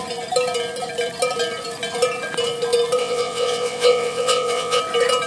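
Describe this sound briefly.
Many livestock bells on a passing flock of sheep and goats, clanking continuously as a dense mix of overlapping ringing tones.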